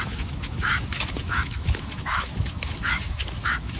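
Pit bull panting hard in short, even breaths, about two to three a second, while straining against its leash.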